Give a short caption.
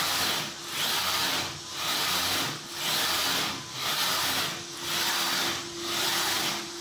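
DIY pick-and-place machine's gantry, driven by JMC servo motors on high-speed ball screws, moving back and forth in repeated test moves.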